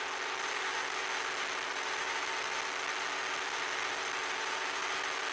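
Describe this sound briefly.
RC plane's motor and propeller drone steadily under a hiss of wind rush, as picked up by the onboard FPV camera and sent over the analog video link. The sound holds at one even level with a few constant tones and does not change.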